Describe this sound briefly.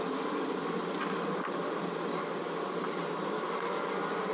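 A steady mechanical hum with a drone in it.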